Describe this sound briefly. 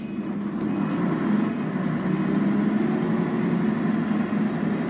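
Scania N113CRB bus engine and drivetrain heard from inside the passenger cabin, a steady drone with a strong low hum.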